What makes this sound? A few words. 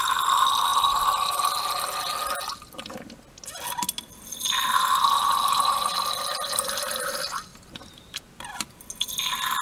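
water filling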